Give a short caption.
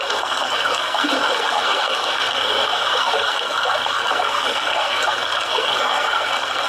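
A river's flowing water rushing steadily, an even rush with nothing standing out from it.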